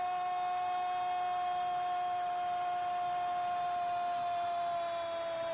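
Football TV narrator's long, drawn-out goal cry ("Goooool"), one held shouted vowel at a steady pitch that sags slightly and breaks off near the end.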